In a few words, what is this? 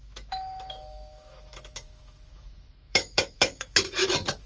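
doorbell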